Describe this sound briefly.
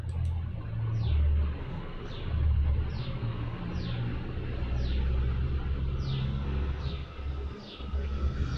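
A low, uneven rumble throughout.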